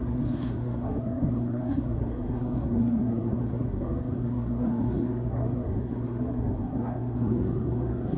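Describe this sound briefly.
A steady low mechanical hum with a few faint light taps.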